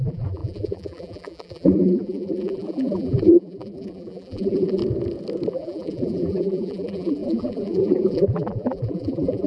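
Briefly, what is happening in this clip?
Underwater sound picked up by a submerged camera: a dull, muffled, uneven churn of moving water, with scattered faint clicks and crackles.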